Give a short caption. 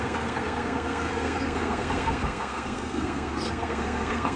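Heavy diesel earthmoving machinery, bulldozers and dump trucks, running steadily.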